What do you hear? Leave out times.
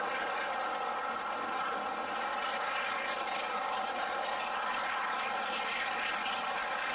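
Southern steam locomotive working hard with a passenger train, its exhaust blending into a steady sound rather than distinct beats.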